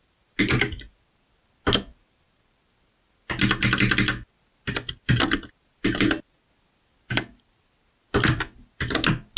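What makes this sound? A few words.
computer keyboard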